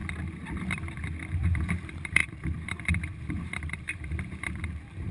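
Paddle strokes splashing and water rushing along the hull of a four-person racing canoe under hard paddling. Irregular sharp knocks and clicks sound through it, the loudest about two seconds in.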